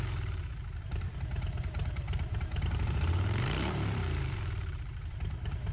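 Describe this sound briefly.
2018 Harley-Davidson Breakout's Milwaukee-Eight V-twin running through a Vance & Hines exhaust: a steady idle.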